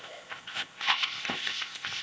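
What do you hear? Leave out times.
A sheet of paper being folded and creased by hand on a tabletop: scratchy rustling and sharp crackles as fingers press and run along the fold.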